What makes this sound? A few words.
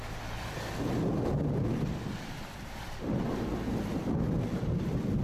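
thunder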